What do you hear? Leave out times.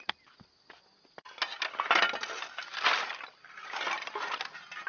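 Broken corrugated roofing sheets clattering as a load is dropped.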